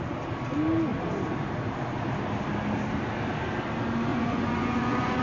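Citroën DS3 rally car's engine approaching on a gravel stage, growing steadily louder as it nears.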